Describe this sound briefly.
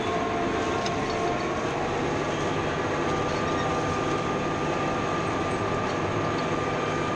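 New Holland T4.100 tractor's diesel engine running steadily under heavy load while pulling a five-shank chisel plow.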